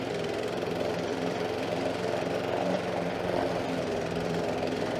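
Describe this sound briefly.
Grin PM53A KW petrol mulching mower running steadily at cutting speed while being pushed through long grass, its engine note shifting slightly now and then under the load.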